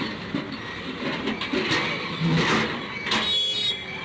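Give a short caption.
Backhoe loader's diesel engine running while its bucket works on broken concrete paving.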